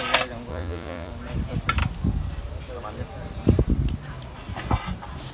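Compost being raked and dumped into a ring of clay roof tiles: irregular scraping and dull thuds, loudest about three and a half seconds in, with a few sharp clacks of the tiles.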